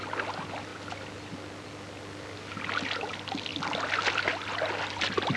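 Water splashing and dripping as a landing net holding a fish is lifted out of the water and the angler wades through the shallows. The splashes start about two and a half seconds in and come thick and irregular, over a steady low hum.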